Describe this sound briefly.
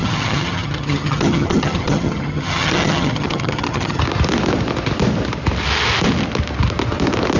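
Fireworks display: aerial shells bursting in a rapid, unbroken barrage of bangs.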